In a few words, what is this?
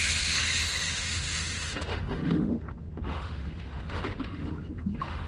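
boat motor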